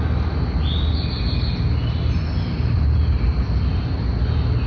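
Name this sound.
birds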